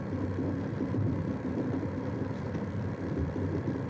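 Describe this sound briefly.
Steady low background hum with a faint, indistinct murmur underneath and no distinct events.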